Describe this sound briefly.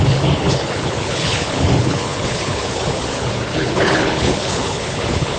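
Plastic hand citrus press being pressed and twisted down onto a lime half on its reamer.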